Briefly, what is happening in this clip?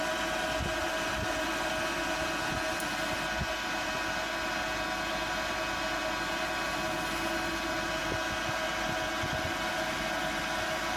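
Metal lathe running steadily with the chuck spinning, turning a small bearing drift to size with an insert cutting tool: a steady machine whine with a few faint ticks.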